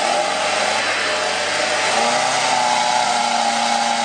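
A UAZ Patriot SUV's engine held at steady high revs under load, pulling a stuck vehicle out of mud on a tow strap. The pitch rises a little about two seconds in.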